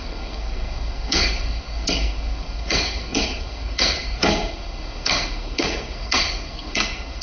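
Wall light rocker switch flicked on and off repeatedly: about eleven faint, sharp clicks roughly every half second, testing a newly installed smart switch module wired behind it.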